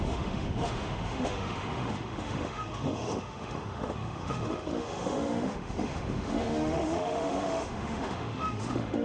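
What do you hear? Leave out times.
KTM 300 EXC single-cylinder two-stroke enduro bike engine revving hard under acceleration, its pitch rising and dropping repeatedly as it pulls through the gears.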